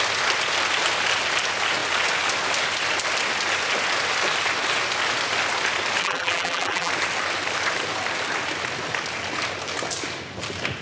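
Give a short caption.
Large audience applauding.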